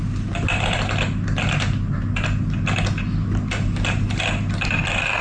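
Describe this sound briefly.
A few sharp knocks and scrapes of parts being handled on the RC car.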